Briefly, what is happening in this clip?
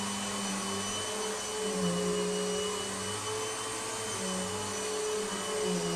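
Vacuum cleaner running steadily.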